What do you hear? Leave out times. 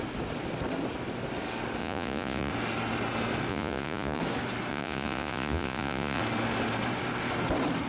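The engine of a 12,000 lb guillotine pavement breaker running steadily.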